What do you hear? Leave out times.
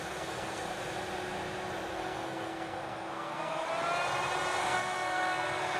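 Claas Jaguar 980 forage harvester running under load as it chops maize.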